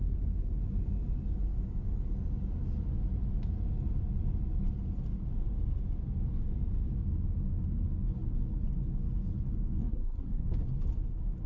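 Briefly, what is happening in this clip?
A car driving at low speed, a steady low rumble of engine and tyres.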